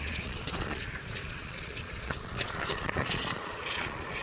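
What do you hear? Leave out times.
Skateboard wheels rolling and rumbling over a concrete bridge path, with frequent small clicks and rattles from the board.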